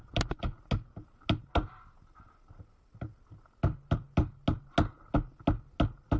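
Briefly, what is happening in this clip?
Small hammer tapping a white pin into a hole in a single-pole Powerlock connector's housing.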